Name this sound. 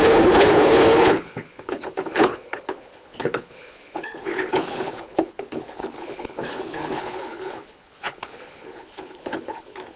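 sewing machine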